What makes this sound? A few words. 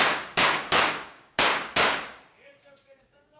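pistol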